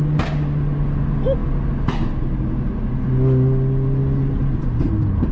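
Supercharged four-cylinder engine of a Mini Cooper S R53 with a decat exhaust, pulling on the road, heard from the cabin with the windows down. There are two sharp pops from the exhaust about a second and a half apart. The engine note rises again about three seconds in and falls away near the end.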